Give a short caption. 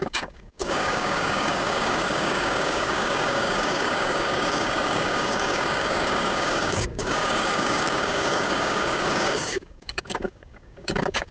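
Lathe running with a steady mechanical drone.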